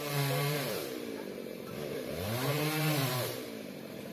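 Two-stroke chainsaw running, its engine revved and dropping back just under a second in, then revved up and down once more about two and a half to three and a half seconds in before settling to a low idle.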